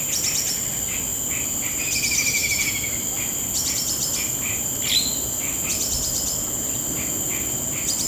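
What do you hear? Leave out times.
Crickets and other insects trilling in a steady high drone.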